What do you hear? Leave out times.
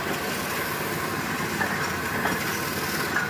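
Homemade wood lathe running, with a turning tool working the rim of a spinning wooden bowl, giving a steady scraping noise.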